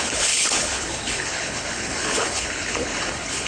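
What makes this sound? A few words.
room tone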